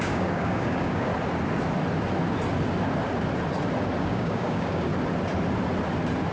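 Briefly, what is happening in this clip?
Steady running noise of a rubber-tyred Montréal Métro train, heard from inside the passenger car as it travels.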